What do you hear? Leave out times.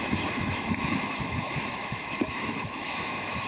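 Wind buffeting an action camera's microphone, with water rushing and splashing under a kiteboard as it skims over choppy sea.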